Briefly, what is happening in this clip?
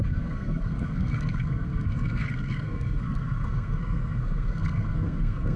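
Flowing water heard through an underwater camera.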